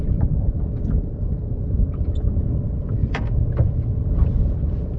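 A small boat's engine running steadily in a low rumble, with a few sharp clicks and knocks of handled gear, the loudest a little past three seconds in.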